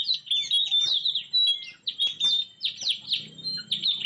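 Blue-rumped parrots (nuri tanau) calling in a rapid run of high-pitched chirps. Each is a quick note sweeping down in pitch, several a second and overlapping.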